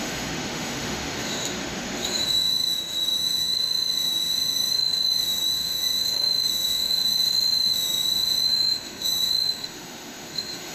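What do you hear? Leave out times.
CNC lathe cutting a groove in a spinning metal part with a grooving insert, over the steady running of the machine.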